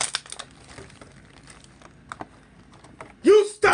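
A thin plastic bag crinkling and rustling as it is handled, sharpest in the first half-second, with a few faint rustles after. Near the end a voice calls out loudly.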